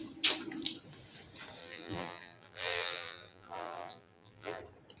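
Wet squelching and smacking of fingers mixing rice and curry on a steel plate while eating by hand, with a sharp click about half a second in.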